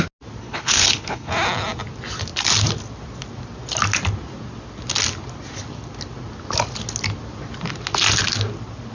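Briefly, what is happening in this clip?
Hands working slime.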